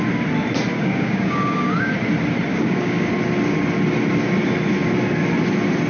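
Automatic car wash tunnel machinery running, heard from inside a car: a steady low rumble of motors, water and cloth brushes, with one sharp knock about half a second in.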